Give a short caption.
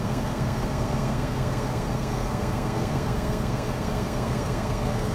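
1975 John Deere combine running steadily while harvesting corn: a loud, constant machine noise with a few steady low hums through it.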